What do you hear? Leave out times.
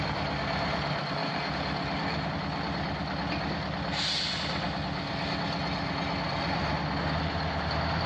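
Detroit Diesel 8V92 two-stroke V8 diesel engine running steadily.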